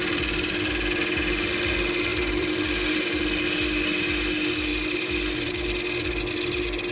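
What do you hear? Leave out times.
Wood lathe running while a gouge cuts the inside of a spalted beech bowl: a steady hiss of the cut over the lathe's hum.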